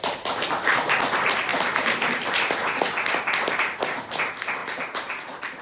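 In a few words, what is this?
applause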